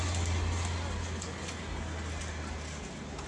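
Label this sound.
vehicle engine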